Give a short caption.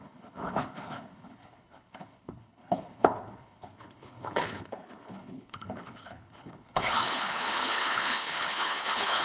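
Cordless drill boring pocket holes through a Kreg pocket-hole jig into a 5/8-inch wooden board: two long drilling runs.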